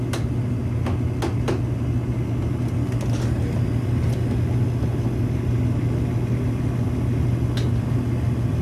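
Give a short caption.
Old York gas furnace running steadily, with the burners firing and the blower going: an even, low hum.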